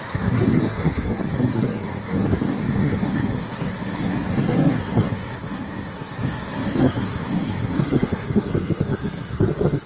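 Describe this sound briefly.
Muddy flash-flood water rushing steadily across a wide wash.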